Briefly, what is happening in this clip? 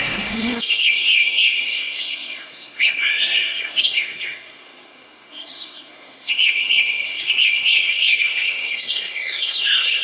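Birds singing: repeated chirps and short descending trills.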